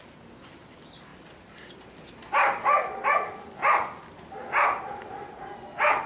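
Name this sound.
dog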